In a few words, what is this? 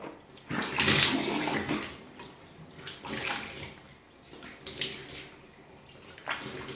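sink water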